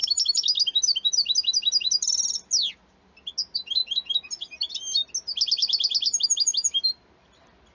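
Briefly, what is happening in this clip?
Male European goldfinch singing.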